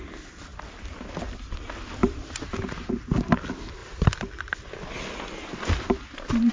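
A hiker's footsteps on grass and rock: irregular steps, scuffs and knocks over a low rumble, with a brief low tone near the end.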